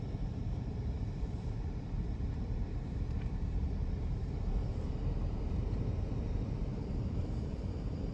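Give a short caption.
Steady low rumble of a moving car heard from inside the cabin: engine and tyre noise at a constant cruising speed.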